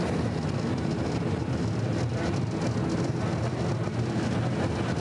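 San Francisco cable car riding along its street rails: a steady, loud low rumble and rattle of the moving car.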